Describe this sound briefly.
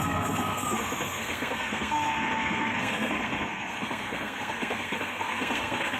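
Express train coaches behind a WAP-5 electric locomotive passing close by at high speed: a loud, steady rumble and rattle of wheels over rail joints.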